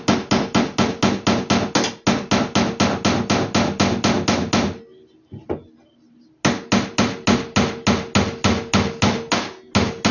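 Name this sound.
hand tool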